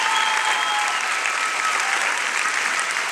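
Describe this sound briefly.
Theatre audience applauding steadily, with a few cheers rising above the clapping.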